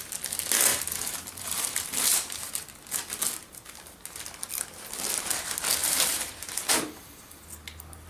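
Plastic bag packaging around a laptop crinkling and rustling as it is pulled open and slid off, in irregular bursts that die down near the end.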